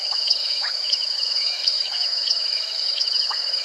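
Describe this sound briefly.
Night chorus of insects.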